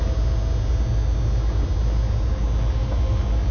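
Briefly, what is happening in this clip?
Cab noise of a ČD class 362 electric locomotive running at speed: a steady low rumble of the running gear and wheels on the rail, with faint steady whining tones over it.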